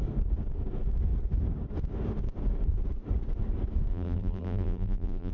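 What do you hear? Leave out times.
Wind buffeting the microphone on the open deck of a moving Emerald-class harbour ferry, over the steady hum of the ferry's engines.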